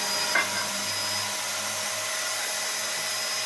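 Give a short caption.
A small electric motor running steadily.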